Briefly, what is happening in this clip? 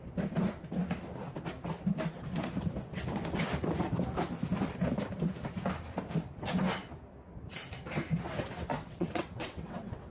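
Cardboard packaging being handled around a boxed appliance: irregular knocks, scrapes and rustles of cardboard flaps and plastic wrap, with a few sharper knocks standing out.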